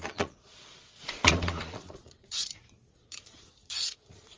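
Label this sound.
hand tools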